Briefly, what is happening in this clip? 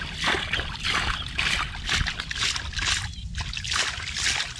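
Hands sloshing and scooping through a shallow muddy puddle, feeling in the mud for catfish.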